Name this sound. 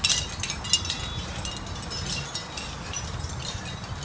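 metallic tinkling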